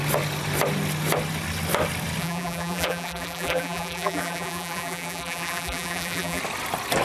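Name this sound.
knife chopping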